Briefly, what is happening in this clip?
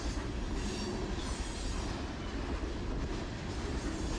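Freight cars of a CSX mixed manifest train rolling past close by at about 41 mph. A steady loud rumble of steel wheels on rail carries a clickety-clack over the rail joints and some high wheel squeal.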